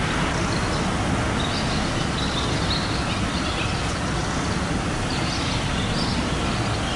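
Outdoor street ambience: a steady low rumble with faint, scattered bird chirps.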